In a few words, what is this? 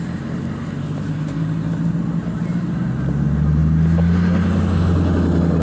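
vehicle engine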